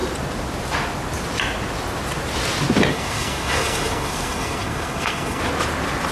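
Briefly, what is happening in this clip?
Ignition coils being pressed down onto the spark plugs of a Volkswagen Tiguan's 2.0-litre petrol engine, giving a few sharp plastic clicks and knocks as they snap into place.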